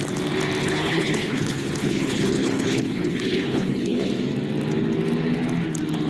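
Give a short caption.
Several ice speedway motorcycles racing, their single-cylinder engines revving hard, the pitch rising and falling as they run the turns and pass one another.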